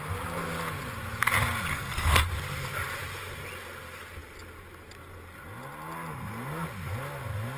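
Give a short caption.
Yamaha SuperJet stand-up jet ski's two-stroke engine running hard, its pitch rising and falling over and over as the throttle is worked, over rushing water and spray.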